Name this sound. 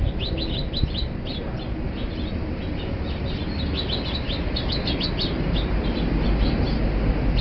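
bird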